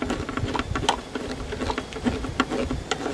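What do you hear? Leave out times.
A hand screwdriver driving a screw into a string trimmer's plastic line guard, making a string of small, irregular clicks and scrapes.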